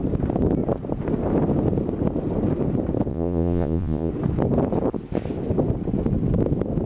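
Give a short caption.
Heavy wind buffeting the microphone throughout.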